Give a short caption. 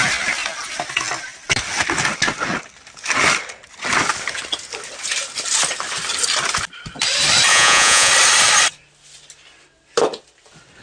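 A stucco wall section under a window opening being pushed out.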